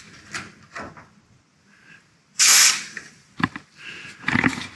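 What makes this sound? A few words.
aerosol spray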